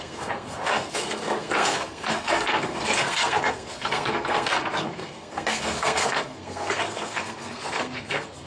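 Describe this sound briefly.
Sped-up handling noise of a hand fiberglass layup.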